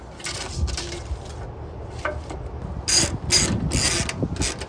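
Hand ratchet screwdriver clicking in short bursts as it drives in the screws of a license-plate camera frame on a truck's rear bumper; the strongest run of clicks comes about three seconds in.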